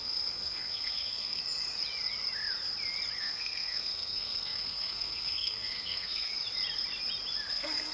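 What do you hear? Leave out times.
Meadow in spring: a continuous high-pitched insect drone runs under many birds singing at once, with short chirps and trills coming thick and fast throughout.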